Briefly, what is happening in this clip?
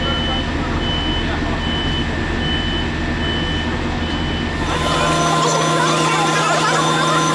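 Heavy-vehicle warning beeper sounding in a steady series of high beeps over running vehicle machinery.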